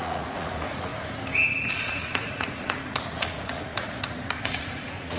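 A referee's whistle gives one flat blast lasting about a second, starting about one and a half seconds in. A run of sharp, irregular clacks follows from the rink, over a low murmur of spectators.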